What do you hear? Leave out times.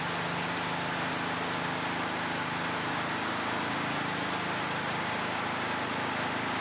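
Small engine driving a portable grain auger, running steadily under load while unloading grain, with a steady hiss over it.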